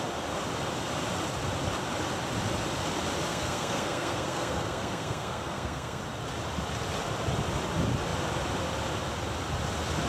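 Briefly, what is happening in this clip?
Ocean surf washing in and breaking against the rocks of a rocky shore: a steady rush of water with occasional heavier surges. Wind buffets the microphone.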